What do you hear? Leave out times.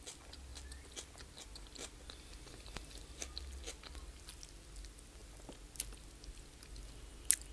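Close-miked eating sounds: wet chewing and biting on stewed oxtail in tomato sauce.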